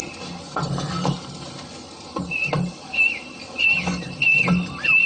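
A bird calling with short, slightly falling high chirps, repeated about twice a second through the second half, with a brief burst of higher chirps near the start and a few light clicks.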